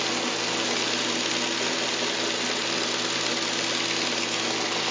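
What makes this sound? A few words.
belt sander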